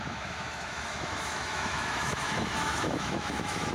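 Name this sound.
freight train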